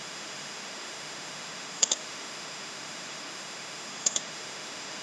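Computer mouse clicking: two quick press-and-release double clicks about two seconds apart, over a faint steady hiss.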